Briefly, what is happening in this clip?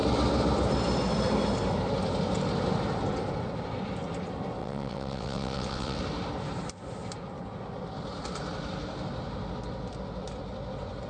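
EMD GP10 diesel-electric locomotive with its 16-cylinder 567 engine running as it pulls passenger coaches away along the track, the engine and rail noise fading steadily as the train recedes.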